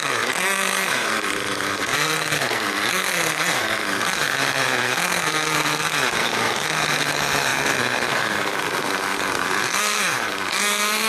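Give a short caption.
Nitro engine of an OFNA Ultra LX Comp RC buggy revving up and down over and over as the car is driven, its pitch rising and falling with the throttle.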